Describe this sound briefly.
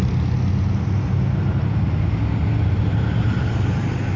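Motor vehicle engines running: a steady low hum.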